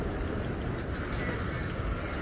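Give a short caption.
Steady rumble of wind on the microphone, with ocean surf breaking along the sea wall.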